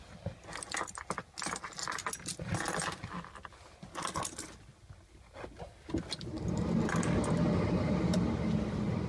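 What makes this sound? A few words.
car keys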